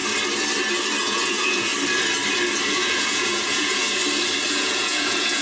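Many large cowbells hung from the belts of a group of kurenti (sheepskin-clad Slovenian carnival figures) ringing together continuously as they walk and hop, a dense, unbroken clanging with no gaps.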